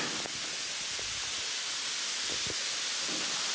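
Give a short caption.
Steady, loud hiss with no clear rhythm.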